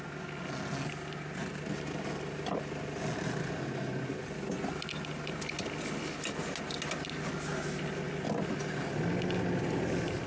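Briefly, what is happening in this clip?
Keys jangling and clicking at the ignition.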